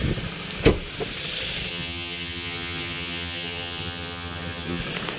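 A steady low hum with a few knocks and thumps over it, the sharpest knock about half a second in.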